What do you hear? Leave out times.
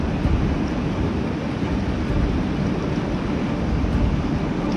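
Steady rushing of shallow creek water running over a rocky riffle, with a low rumble underneath.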